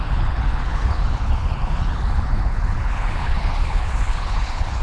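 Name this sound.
RC plane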